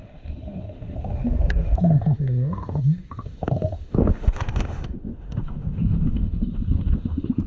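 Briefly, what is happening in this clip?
Scuba divers' exhaled bubbles from their regulators, recorded underwater: low gurgling and rumbling in repeated surges, with a few short wavering tones.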